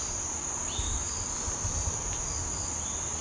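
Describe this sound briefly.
Insects calling steadily: one continuous high-pitched trill, with a few faint short chirps beneath it.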